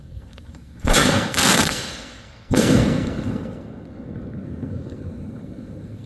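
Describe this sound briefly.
Aerial fireworks bursting overhead.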